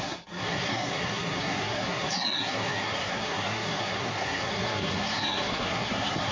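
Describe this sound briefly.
Jet airliners' engines heard close to the runway.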